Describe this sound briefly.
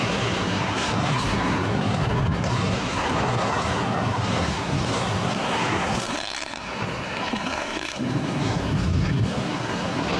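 Inline skate wheels rolling on a concrete car-park floor.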